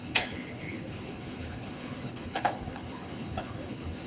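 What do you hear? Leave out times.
Sparse, faint clicks and taps of a hand tool and copper wires against a metal breaker panel as wires are fastened under the terminals and bent into place.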